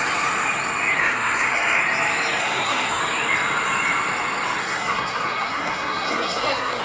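Outdoor background: a steady hiss with many small birds chirping throughout.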